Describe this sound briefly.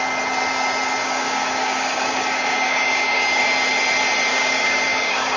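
Handheld hair dryer running steadily, blowing wet acrylic paint across a canvas. It makes a constant rush of air with a few faint steady tones.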